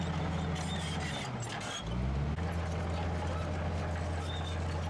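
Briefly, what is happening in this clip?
Komatsu D65PX bulldozer's diesel engine running steadily under load as it pushes dirt.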